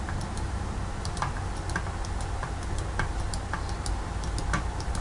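Computer mouse button clicked over and over, short sharp clicks at an uneven pace of roughly two to three a second, over a low steady hum.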